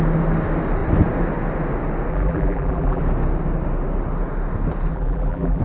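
Steady wind over the microphone mixed with the low rumble of the ferry Ogasawara Maru under way at sea; a low steady hum drops out about half a second in.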